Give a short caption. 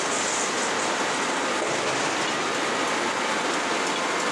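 Steady rushing noise of a hot-forging line running: billet furnace and conveyor machinery, with a few short, sharp metal knocks scattered through.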